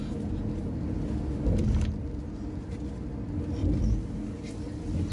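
Car driving, heard from inside the cabin: a steady low rumble of engine and road noise, with two dull thumps about two seconds apart.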